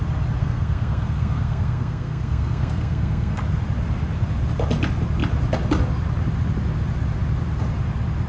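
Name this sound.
mechanical hum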